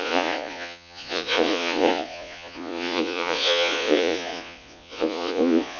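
Steel ladle stirring milk in a large metal pot: the liquid sloshes in repeated uneven swishes, with the odd scrape or tap of the ladle against the pot.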